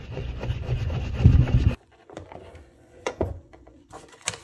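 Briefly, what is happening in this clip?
Kitchen prep sounds.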